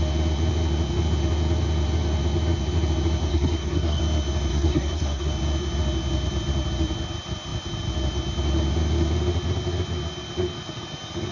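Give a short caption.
A handheld electric blower is revved in short pulses into a homemade pulsejet's intake.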